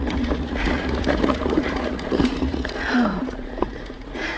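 Mountain bike rolling fast over a dirt trail, with the tyres rumbling and the bike rattling and clicking over bumps, and wind buffeting the handlebar-mounted microphone. A steady low hum fades out after about a second.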